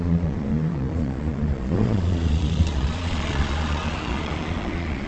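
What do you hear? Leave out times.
Road traffic on a town street: a steady low rumble of engines.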